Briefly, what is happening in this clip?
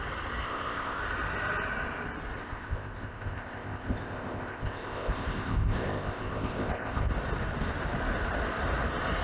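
Motorcycle riding along, engine running with wind rushing over the microphone.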